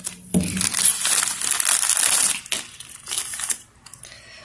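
Clear plastic parts bag from a wheel cylinder rebuild kit crinkling as a hand rummages in it for a rubber seal. The rustling stops near the end.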